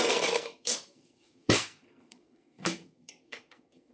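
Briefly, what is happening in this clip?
Jet JWTS-10 table saw running steadily.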